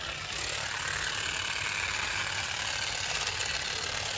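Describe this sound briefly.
Parkside PGSA 4 A2 cordless grass and shrub shears running as they clip thuja foliage: a steady motor buzz whose pitch wavers.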